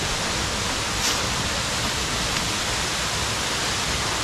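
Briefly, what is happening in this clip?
Waterfall: a steady rush of falling water that slowly grows louder.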